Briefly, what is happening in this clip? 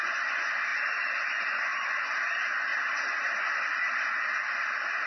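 A large audience applauding steadily, the claps blurred into one dense, even hiss.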